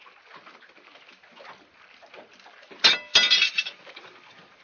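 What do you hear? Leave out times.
Small waves lapping and slapping against a boat's hull.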